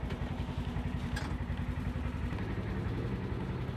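Side-by-side UTV engine running steadily, a low pulsing sound with a slight shift in pitch about two and a half seconds in.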